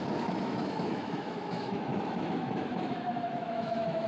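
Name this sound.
metro train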